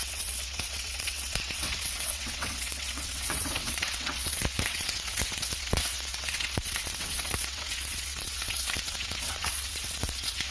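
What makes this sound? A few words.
frying fish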